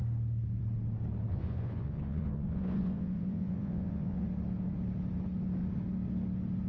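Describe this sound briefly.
Motorcycle engine running at highway cruising speed, with wind rushing over the microphone.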